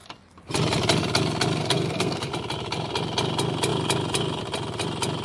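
Dezamet 023 two-stroke moped engine with a contactless CDI ignition being started: after a few clicks it fires about half a second in and runs with rapid, even firing for about five seconds, then dies away near the end.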